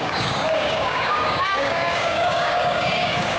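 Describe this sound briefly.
Basketball bouncing on a hardwood gym floor, with several voices calling out and echoing in a large hall.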